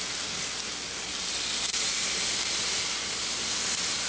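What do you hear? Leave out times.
Thick-cut pork chops sizzling on a steel flat-top griddle.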